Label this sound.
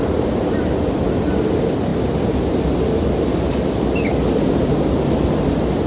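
ambience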